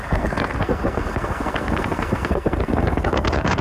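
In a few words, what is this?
wind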